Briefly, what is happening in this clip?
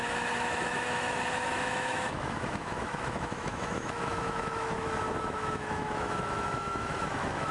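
Car engine under load on a race track, its pitch climbing steadily.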